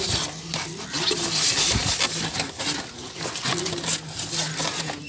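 Hands handling a red fabric-and-plastic case with a black strap: soft rustling and scratching with many small clicks.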